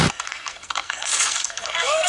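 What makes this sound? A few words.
wind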